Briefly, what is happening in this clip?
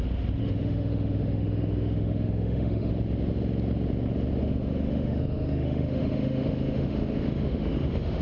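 Ducati Monster 800's air-cooled L-twin engine running under way, with a steady loud note. The engine pitch steps up and down several times as the bike speeds up and eases off.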